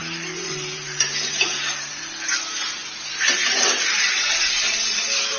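Boneless chicken thigh pieces sizzling in oil on a hot tawa with crushed garlic, as their water and fat cook out, with a few short spattering pops.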